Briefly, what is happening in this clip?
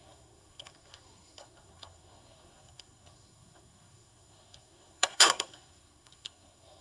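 A single clatter.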